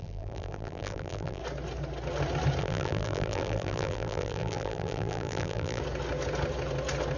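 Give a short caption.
Singer Heavy Duty electric sewing machine stitching through climbing rope: a steady motor hum with a rapid needle clatter.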